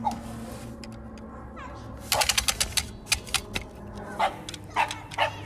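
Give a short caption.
Dogs giving short, separate barks now and then.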